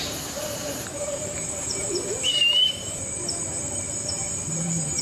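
Forest ambience: a steady high insect drone, a short wavering whistled bird call about halfway through, then a single low hoot of a brown fish owl near the end.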